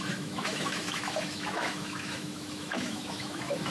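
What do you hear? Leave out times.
Water sloshing and splashing irregularly in a plastic kiddie pool as two dogs move about in it.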